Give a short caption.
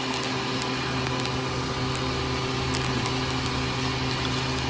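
Diesel engine of a Pak-Mor rear-loader garbage truck running steadily.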